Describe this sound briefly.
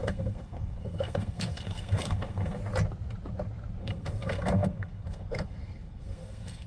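Scattered light clicks and taps of a screwdriver and ferrule-crimped wire ends being handled at the screw lug terminals of an RV power distribution panel, over a low steady hum.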